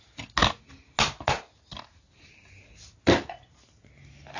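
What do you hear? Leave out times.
Plastic DVD cases being handled: a case snapped shut, set down and the next one picked up, giving a string of sharp, irregular clicks and knocks.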